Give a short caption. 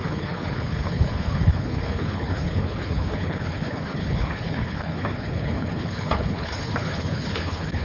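Steady low rumble with a hiss, the running noise of stovetop cooking in a wok.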